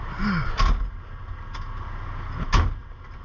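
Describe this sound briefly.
Semi truck running, a steady engine noise.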